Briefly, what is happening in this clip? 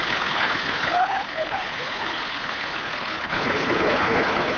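Truck and tractor engines running.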